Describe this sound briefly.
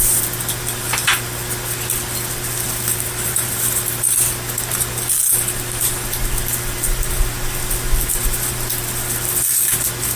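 Scattered crinkling and small taps as foam pieces are handled and pressed down on crinkly plastic sheeting, over a steady low electrical hum.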